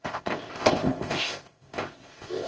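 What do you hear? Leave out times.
Handling noises: paper rustling and irregular knocks as a power cord and its plug are moved about on a wooden tabletop.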